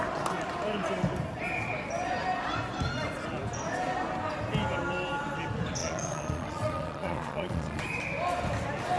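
A volleyball knocking as it bounces on a wooden sports-hall floor, amid players' calls and shouts that echo around the hall.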